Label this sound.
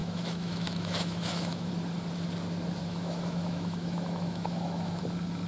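leaf litter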